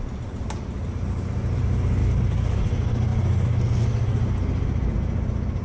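A motor vehicle's low engine rumble swells over a few seconds and then eases off, with a single sharp click about half a second in.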